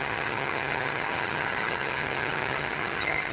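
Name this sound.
bus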